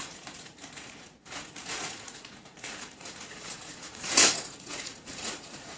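Clear plastic packaging crinkling and rustling faintly as a baby garment is handled and pulled out of it, with one louder crinkle about four seconds in.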